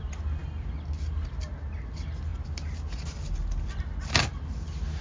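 Kittens scuffling as they wrestle: light scratching and rustling over a steady low rumble, with one sharp tap about four seconds in.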